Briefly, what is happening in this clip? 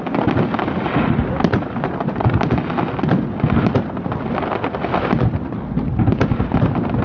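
Aerial fireworks display.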